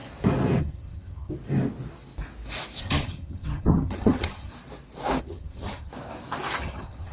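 Clothes and a drawstring bag being pulled from cardboard boxes and shaken out: irregular rustling and flapping of fabric and cardboard, with a dull thump about three and a half seconds in.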